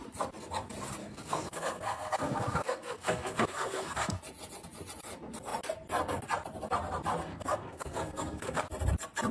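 Graphite pencil scratching across drawing paper in quick, repeated sketching strokes, several a second, with a few soft low thumps among them.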